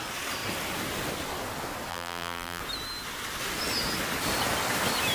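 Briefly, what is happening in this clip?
Ocean surf.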